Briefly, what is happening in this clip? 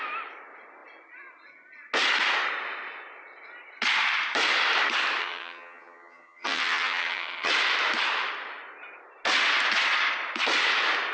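Fireworks going off.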